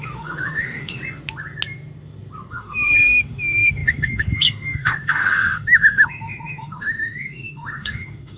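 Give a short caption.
Female white-rumped shama singing in several bursts of rapid chattering and whistled notes, with short pauses between the phrases and sharp clicks among them.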